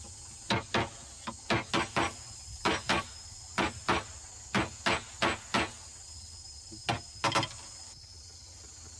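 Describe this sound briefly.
Sharp clicks and taps of small lead bullet slugs being handled and set down on a mat.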